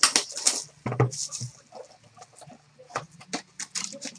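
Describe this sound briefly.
Trading cards and their packaging being handled: a run of short, irregular rustles, clicks and scrapes.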